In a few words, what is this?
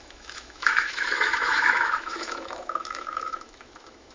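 pouring liquid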